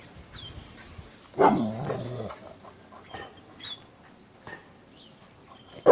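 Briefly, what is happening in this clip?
Dog barking in loud, drawn-out barks.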